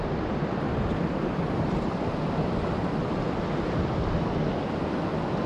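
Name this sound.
stream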